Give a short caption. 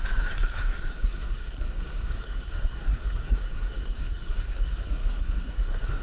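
Small waves lapping against a plastic kayak hull, with a low rumble of wind on the microphone.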